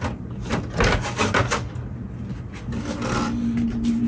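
Clear plastic blister packaging being handled and rubbed, with a cluster of sharp crinkles and clicks about a second in, then softer rustling.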